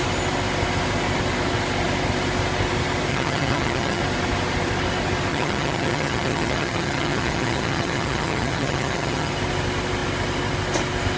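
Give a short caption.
A crane's engine running steadily at idle as it holds a suspended load, giving a continuous hum.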